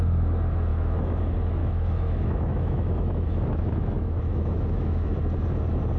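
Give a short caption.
Polaris RZR Turbo XP4's turbocharged twin-cylinder engine running at high revs as the side-by-side accelerates in low range, geared down by a fitted transmission gear reduction. The engine note stays steady.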